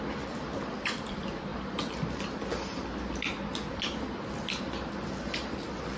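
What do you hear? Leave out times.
Close-miked eating by hand: scattered wet smacks and clicks of chewing, and of fingers squishing rice and dal on the plates, over a low steady background noise.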